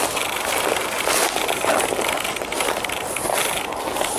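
Footsteps pushing through dry grass and low shrubs, with an irregular crackling and rustling of stems and leaves.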